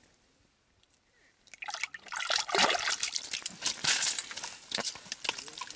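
Water splashing and slush crunching in an ice-fishing hole as a hand works in it. It starts about one and a half seconds in as a dense run of quick splashes and clicks.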